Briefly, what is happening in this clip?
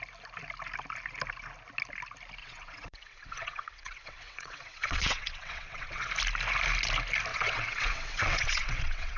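Rushing creek water under a kayak running a riffle.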